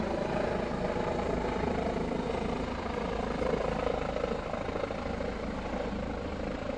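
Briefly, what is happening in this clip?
Eurocopter EC135 air ambulance helicopter flying low overhead on its approach to land: steady rotor and turbine sound whose pitch drops as it passes.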